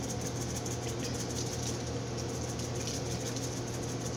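Dried parsley being shaken from a spice jar: a faint, rapid, light patter of flakes over a steady low hum.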